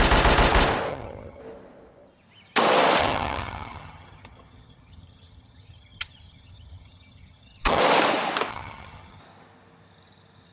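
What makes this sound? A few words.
rifle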